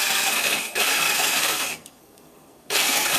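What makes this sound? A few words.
sabre saw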